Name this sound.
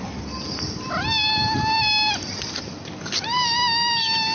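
cat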